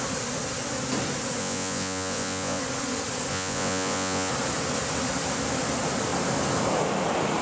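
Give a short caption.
Loud, steady buzzing of a mass of honey bees in flight close around, a colony being driven from its nest cavity with bee repellent.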